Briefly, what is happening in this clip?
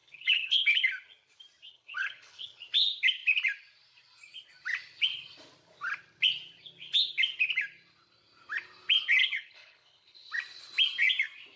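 Red-whiskered bulbul singing.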